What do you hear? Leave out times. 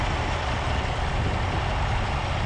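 A 1962 Massey Ferguson 35's 2.5-litre three-cylinder diesel engine running steadily as the tractor pulls a three-furrow plough through the soil.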